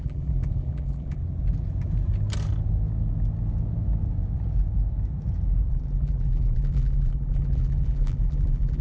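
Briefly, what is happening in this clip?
Inside the cabin of a 2006 Chrysler 300 driving slowly: a steady low rumble from its 3.5-litre V6 and the tyres, with a few short clicks.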